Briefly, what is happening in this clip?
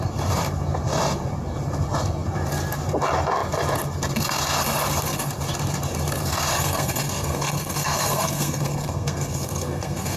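Dry, gritty sand-cement chunks crushed and crumbled by hand, with loose crumbs and powder falling onto a dusty floor.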